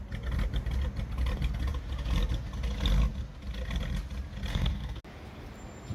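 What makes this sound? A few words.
car engine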